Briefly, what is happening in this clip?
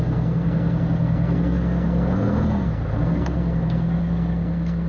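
Bobcat skid steer's diesel engine running steadily shortly after a cold start.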